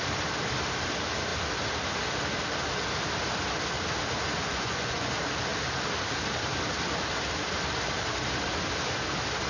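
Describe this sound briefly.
Steady rush of flowing water, an even noise with no change in level.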